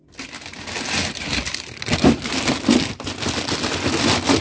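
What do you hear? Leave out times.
Plastic bags and food packaging rustling and crinkling as groceries are handled, with knocks now and then. The sound comes in several separate stretches that start and stop abruptly.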